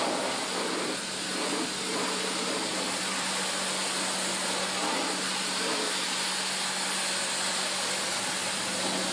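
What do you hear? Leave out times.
Pressure washer blasting a steady jet of water onto a mud-caked car body, a continuous hiss and spatter of spray, over the steady hum of the washer's pump motor.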